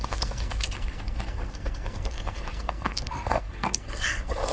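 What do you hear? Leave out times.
Close-miked eating of noodles in broth: continuous chewing and wet mouth clicks, with about four loud noodle slurps spread through, over a steady low hum.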